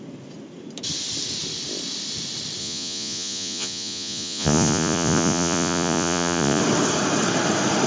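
Gas hissing from a screw-on backpacking canister stove as its valve is opened; a single click a few seconds later, then the burner lights suddenly and burns with a steady, louder rushing noise.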